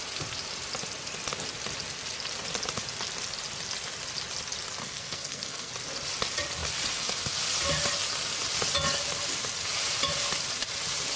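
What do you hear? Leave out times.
Home fries bubbling in hot oil in a cast iron pot and deer steaks sizzling in a cast iron skillet, with scattered clicks and scrapes of the utensils against the pans.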